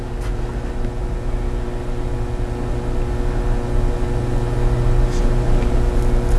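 Steady low machine hum made of several steady tones, growing a little louder about halfway, with a few faint clicks.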